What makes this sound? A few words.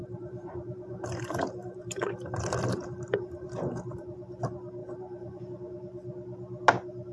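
pouring liquid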